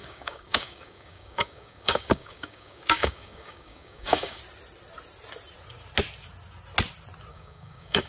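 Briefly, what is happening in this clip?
Chopping.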